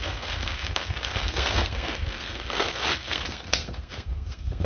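Crinkling of plastic packaging and rustling cloth as a folded shirt is unwrapped and shaken out, with one sharp tick about three-quarters of the way in.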